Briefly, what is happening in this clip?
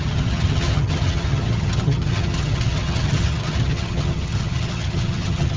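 Heavy rain pattering steadily on a car's roof and windshield, heard from inside the moving car, over a constant low road rumble.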